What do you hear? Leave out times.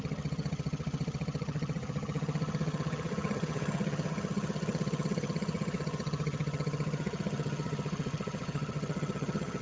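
Coleman minibike's small single-cylinder engine idling steadily.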